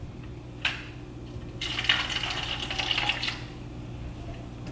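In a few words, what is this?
pouring liquid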